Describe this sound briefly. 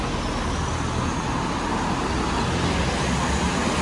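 Street traffic passing by.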